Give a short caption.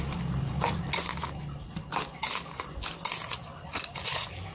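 A spoon clinking against a cup in many irregular sharp clicks while stirring a drink mix.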